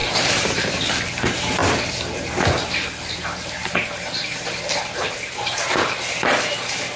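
Running shoes being handled and set down on a wooden floor: about seven separate soft knocks and scuffs, the two sharpest near the end, over a faint steady low hum.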